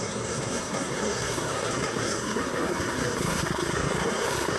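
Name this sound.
camping stove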